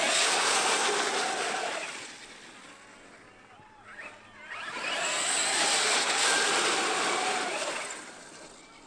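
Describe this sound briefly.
Traxxas X-Maxx brushless electric RC monster truck driving hard over wet sand, its motor and drivetrain whining under throttle while the tyres throw up spray. Three loud runs with quieter stretches between them.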